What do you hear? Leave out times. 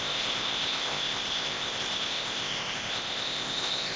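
Hand-held concrete milling machine with a dust vacuum attached, grinding carpet adhesive and fibres off a cement screed floor. It makes a loud grinding noise over a high motor whine that wavers as the load changes, while it rests on the floor without being pressed down.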